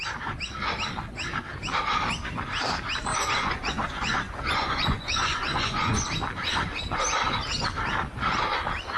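A runner's footsteps crunching on a dirt-and-gravel trail at a steady stride of about three steps a second, over a low wind rumble on the microphone.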